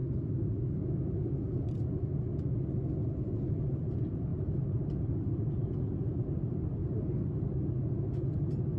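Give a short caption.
Steady low rumble of an airliner cabin, the engines and airflow droning evenly, with a few faint clicks.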